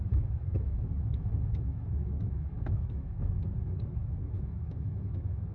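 Low steady rumble of a manual Daihatsu car's engine and tyres heard inside the cabin as it creeps along slowly, with light ticks about twice a second.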